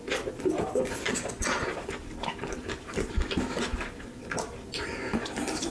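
Close-miked chewing of a bite of chopped scallop sushi roll: faint, irregular mouth smacks and clicks.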